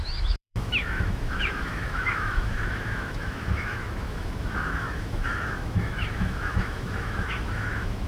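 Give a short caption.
Three corvid recordings in turn, separated by two brief silent cuts. First a dense, continuous high chattering in the Eurasian magpie recording.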